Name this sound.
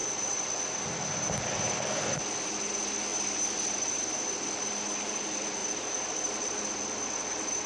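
mains hum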